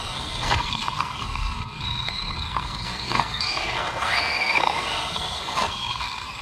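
Small 1/18-scale DEERC 9310 RC truck's electric motor whining up and down with the throttle, with a rising whine about four seconds in and a few knocks of the truck hitting the ground.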